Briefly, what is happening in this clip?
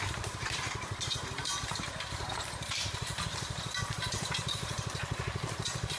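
Log loader's small engine running steadily.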